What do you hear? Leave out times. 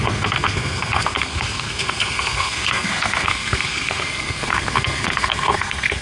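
A large spinning reel being worked during a tuna fight.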